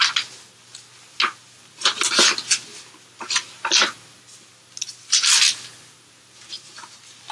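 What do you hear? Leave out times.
Pages of a Bible being turned.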